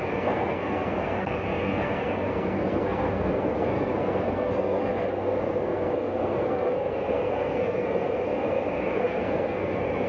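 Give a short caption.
Tokyu 5000 series electric train running steadily through a subway tunnel, heard from inside the passenger car: an even rumble of wheels on rail with a steady low hum.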